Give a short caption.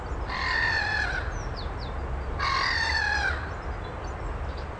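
Large birds calling.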